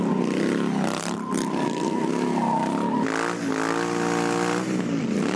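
Motorcycle engine revving hard through a burnout, with a steady tyre squeal for the first half. Near the middle the revs are held flat for about a second and a half, then drop and climb again.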